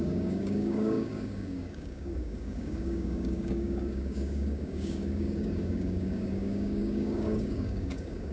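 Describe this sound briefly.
Car engine and road rumble while driving.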